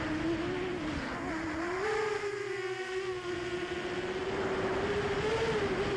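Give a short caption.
Eachine Tyro 129 FPV quadcopter's brushless motors and propellers whining as it flies, the pitch constantly rising and falling with the throttle.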